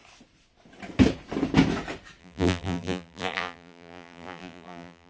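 Cardboard packaging being handled: uneven knocks and rustles as items are dug out of a moulded cardboard box insert, with a sharp click at the very start.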